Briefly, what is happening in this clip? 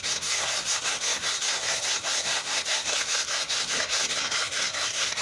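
Sandpaper rubbed by hand back and forth across a Morris Minor cylinder head's gasket face.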